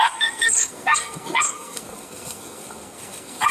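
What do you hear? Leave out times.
A hunting dog barking at an otter holed up in a burrow: a series of short, sharp barks in irregular bursts.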